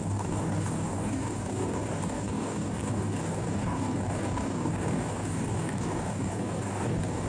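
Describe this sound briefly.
Light aircraft's propeller engine heard inside the cockpit in cruising flight: a loud, steady drone that holds even through a banking turn.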